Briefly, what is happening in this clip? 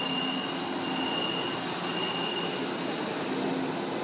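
São Paulo Metro trains running through the station with a steady rumble and low electric hum.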